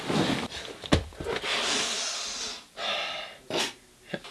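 A person breathing hard: two long, noisy breaths with short sharp sniffs or clicks between them.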